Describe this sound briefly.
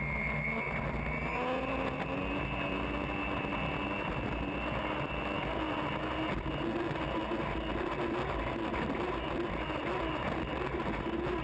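Unlimited hydroplane's turbine engine running at racing speed, heard from inside the cockpit over a steady rush of wind and water.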